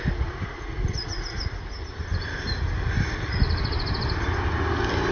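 Small birds chirping and twittering, over a low rumble that grows steadily louder as a passenger train approaches along the line.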